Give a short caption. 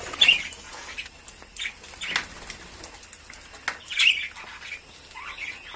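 A flock of budgerigars chirping in short, scattered calls, with wing flapping.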